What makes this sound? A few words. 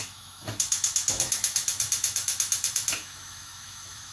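gas stove igniter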